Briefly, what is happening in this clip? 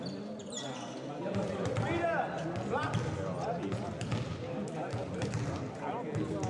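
Volleyball match in a school gym, echoing: many overlapping voices of players and spectators calling out, with thumps of the ball being bounced and struck.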